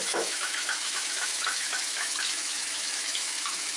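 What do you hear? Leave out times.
Tomato sauce with shrimp cooking in a frying pan on a gas burner: a steady sizzling hiss with many small pops and spits.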